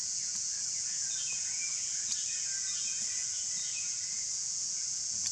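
Steady high-pitched drone of an insect chorus, with small birds giving several short runs of chirping calls and a couple of faint clicks.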